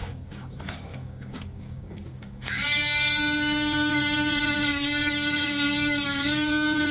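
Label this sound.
rotary tool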